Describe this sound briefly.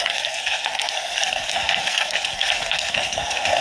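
Underwater reef ambience heard through a camera housing: a steady, dense crackling hiss of snapping shrimp.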